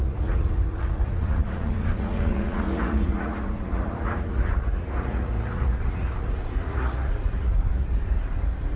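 Case IH tracked tractor's diesel engine running steadily under load as it pulls a wide cultivator through the soil, a continuous drone over a low rumble.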